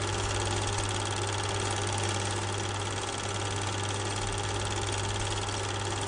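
A film projector running: a steady motor hum with a fast, even mechanical clatter.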